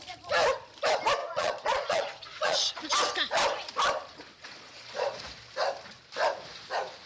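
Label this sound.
dog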